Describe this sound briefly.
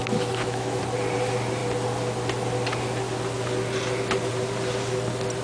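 Steady low hum with a few faint, scattered clicks and ticks.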